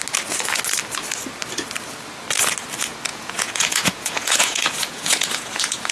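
Scissors cutting across a crimped plastic-film sticker packet with crackling snips, then, after a short pause, the packet crinkling as fingers work it open.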